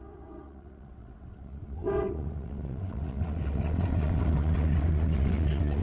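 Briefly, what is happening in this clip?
Indian Railways WDP3A ALCo diesel locomotive sounding two short horn blasts.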